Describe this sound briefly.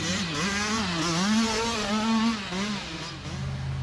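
Mini dirt bike engines revving up and down as riders pass on the trail, the pitch climbing and dropping with each throttle change.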